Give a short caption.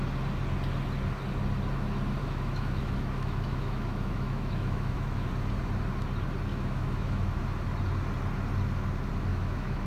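Steady low hum of an idling car engine, even and unchanging throughout.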